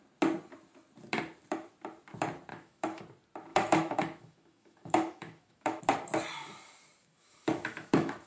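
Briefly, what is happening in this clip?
Plastic PVC pipe fittings and a hose adapter being pushed and twisted together, clacking and knocking against a wooden tabletop in irregular taps, with plastic rubbing on plastic in between.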